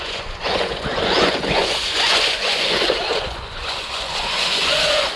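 Small electric RC truck driving over dry leaves and dirt, its tyres crunching and its motor running, the noise swelling and easing with the throttle.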